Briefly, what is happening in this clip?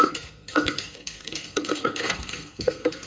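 Kitchenware being handled on a counter: irregular clinks and knocks of dishes and utensils.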